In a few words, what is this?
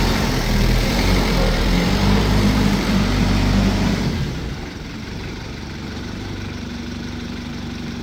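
forklift engine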